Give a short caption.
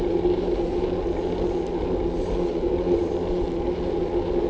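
Steady low rumble with a constant hum: the riding noise of a bicycle on the road, picked up by the rider's camera.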